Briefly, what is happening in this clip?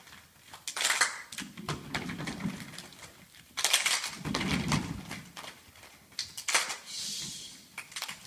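A group of children clapping and stamping on a wooden stage in a rhythmic body-percussion routine: clusters of hand claps alternate with dull thumps of feet.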